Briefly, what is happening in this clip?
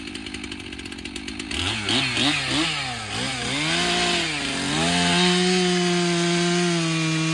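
Two-stroke Stihl chainsaw revved in a few short blips.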